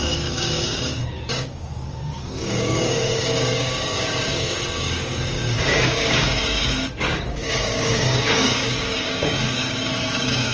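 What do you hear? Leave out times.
Wood lathe spinning a tree-root plate blank while a long-handled gouge cuts into it, over the lathe motor's steady hum.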